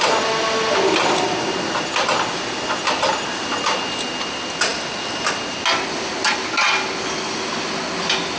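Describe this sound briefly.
Assembly-line work on car components: irregular sharp metallic clicks and knocks of parts and hand tools being fitted, over a faint steady factory background.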